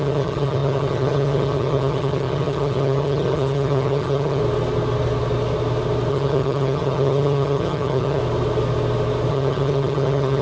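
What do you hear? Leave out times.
Steady low motor hum with two held tones, unchanging throughout, with a few faint scrapes of a straight razor drawn through lathered stubble.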